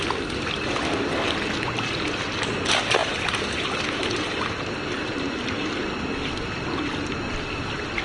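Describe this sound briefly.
Shallow rainwater puddle splashing and sloshing as long-tailed macaques wade and run through it: scattered small splashes over a steady noise.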